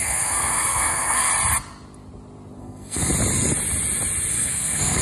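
Aerosol carburetor cleaner sprayed through a straw nozzle into a carburetor's jet passages, as a steady hiss. It comes in two bursts: one of about two seconds, a pause, then a second, longer spray starting about three seconds in.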